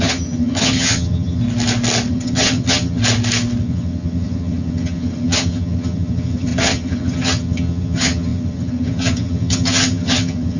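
YuXin 9x9x9 puzzle cube's plastic layers being turned by hand, making short, irregular clicks and clacks, a couple each second. A faint steady low hum runs underneath.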